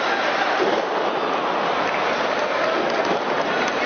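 Arena crowd shouting and chattering steadily at a lucha libre match. A brief louder moment about a second in comes as a wrestler is slammed onto the ring mat.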